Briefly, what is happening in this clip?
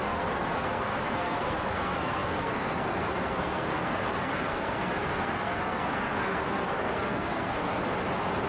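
Downtown city traffic heard at a distance from a rooftop: a steady, unbroken wash of road noise with a faint steady hum running through it.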